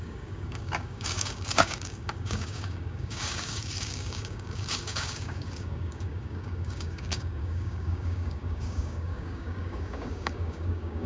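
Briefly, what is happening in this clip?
Steady low rumble of a train.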